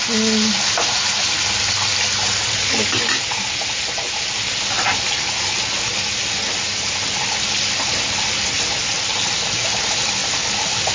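Chicken pieces frying in oil in a pan: a steady sizzle, with a few sharp clicks of metal tongs against the pan and the wire grill rack.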